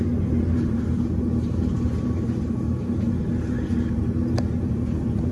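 Steady low rumble and hum of Union Pacific diesel locomotives idling in a rail yard. A single sharp click comes about four and a half seconds in.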